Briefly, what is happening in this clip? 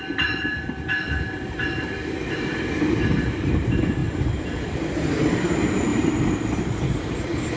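Departing GO Transit commuter train with an MP54AC diesel locomotive.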